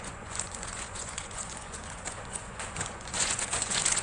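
Scissors snipping through a thin plastic mailer bag, small crackling cuts, then louder plastic crinkling near the end as the bag is handled and pulled open.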